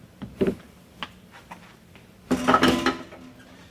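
Espresso gear being handled on a countertop: a couple of light knocks and a click, then a louder metallic clatter about two and a half seconds in that lasts under a second.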